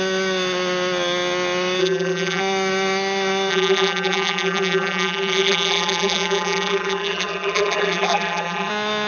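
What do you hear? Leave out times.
OS Max .10 two-stroke glow engine on a model airplane running at full speed with no throttle, a steady high-pitched buzz.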